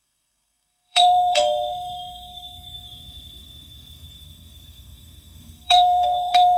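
Two-tone ding-dong doorbell chime: a higher note then a lower one, ringing out and slowly fading. It sounds again near the end, with two higher strikes before the lower note.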